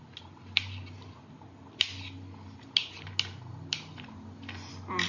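A kitchen knife clicking and scraping against a ceramic plate while cutting soft boiled tomatoes: several separate light clicks, roughly a second apart, over a steady low hum.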